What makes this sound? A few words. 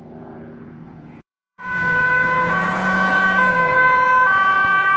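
ambulance siren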